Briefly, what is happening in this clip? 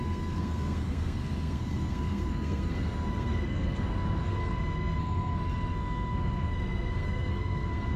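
Helicopter hovering, heard from inside the cabin with the door open: a loud, steady rush of rotor and engine noise with a steady high whine running through it.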